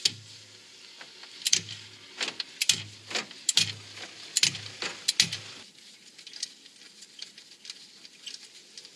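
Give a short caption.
Ratchet wrench clicking in short runs, with metal clinks and light knocks, as the crankshaft pulley bolt is unscrewed.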